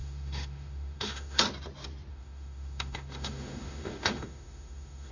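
Disc tray of a Sony SLV-D980P DVD/VCR combo: a DVD is set down in the open plastic tray with a series of light clicks and one louder clack. About four seconds in there is a sharp click as the close button is pressed and the tray begins to draw in. A low steady hum runs underneath.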